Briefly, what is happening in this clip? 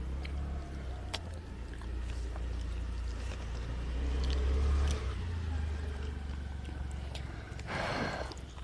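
People eating Maggi instant noodles by hand, with small wet chewing and slurping sounds and scattered clicks. A few short louder slurps or breaths stand out.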